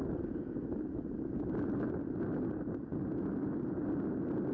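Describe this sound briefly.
Steady, loud rush of wind buffeting the microphone of a paraglider's camera in flight.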